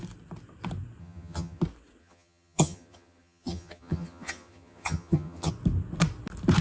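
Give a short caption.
Thick white slime being kneaded, stretched and pressed by hand: a steady stream of irregular sticky crackles and pops, broken by a couple of brief pauses.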